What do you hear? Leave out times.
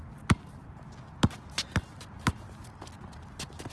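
Basketball bouncing on an outdoor concrete court.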